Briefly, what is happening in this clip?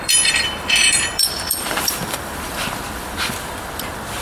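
Hand tools and steel fittings on a galvanised steel sweeper frame: sharp ringing clinks and light ticks of a spanner working nuts and bolts.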